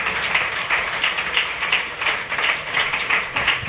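Hand clapping in a steady rhythm, about three claps a second.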